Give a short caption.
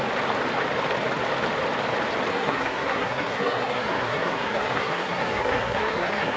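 Small waterfall stream splashing and rushing over rocks and clay, a steady water noise.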